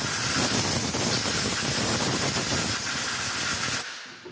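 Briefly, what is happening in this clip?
Compressed-air blow gun hissing in one long, steady blast, blowing steel chips off the mill's fixture plate.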